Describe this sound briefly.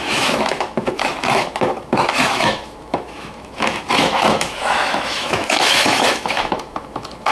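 Cardboard boxes and packaging being handled and unpacked: irregular rustling and scraping with small knocks and clicks.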